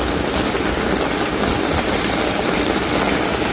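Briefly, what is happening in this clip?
Chicken breasts, bell peppers and cherry tomatoes cooking in a stainless steel skillet, their juices sizzling with a steady, even hiss.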